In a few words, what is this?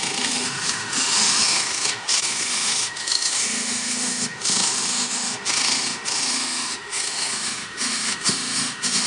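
wood lathe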